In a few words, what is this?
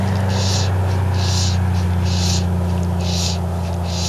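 insects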